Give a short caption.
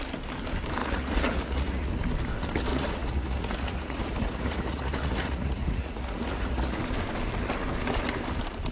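Wind buffeting the camera microphone during a fast mountain-bike descent, over the rumble of the Giant Trance 3's knobby tyres on dirt and rocks. Frequent small clicks and rattles from the bike's chain and parts run through it.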